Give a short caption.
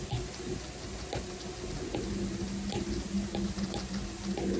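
Apple Pencil's plastic tip tapping and dabbing on an iPad's glass screen during painting strokes: sharp, separate clicks at an irregular pace, sometimes two or three in quick succession.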